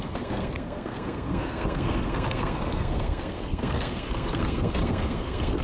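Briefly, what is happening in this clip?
Wind buffeting an action camera's microphone as a mountain bike is ridden fast down a trail, over a steady rumble of tyres rolling on the ground and frequent knocks and rattles from the bike over bumps.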